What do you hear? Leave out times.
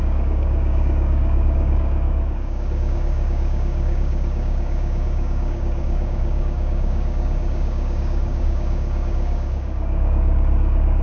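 Narrowboat's inboard diesel engine running steadily while cruising: a deep, even drone whose sound shifts abruptly a few times.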